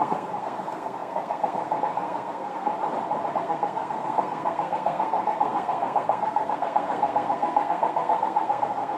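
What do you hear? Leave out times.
JR Kyushu 305 series electric train heard from inside the motor car while running between stations: a steady mix of motor and wheel-on-rail noise.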